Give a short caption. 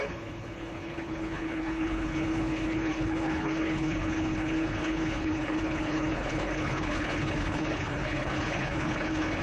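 A 1996 Mitsubishi 120 PS diesel bus engine running under way, heard from inside the cabin.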